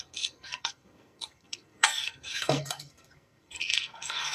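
Metal spoon beating thick besan batter in a steel bowl: faint, irregular clinks and scrapes against the bowl, with a longer wet scraping stretch near the end.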